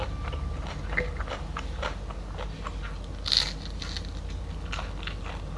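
A person chewing and biting crunchy food close to the microphone, with small crackling crunches throughout and one louder crunch about three and a half seconds in.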